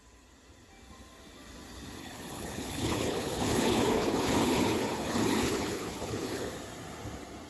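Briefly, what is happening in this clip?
JR Shikoku 8000 series 'Shiokaze' limited express electric train running through the station without stopping.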